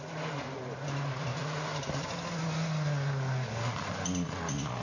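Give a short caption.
Rally cars racing on a gravel stage, engines revving hard with the pitch falling and climbing again several times as the drivers lift off and accelerate through the gears, over the hiss of tyres and gravel.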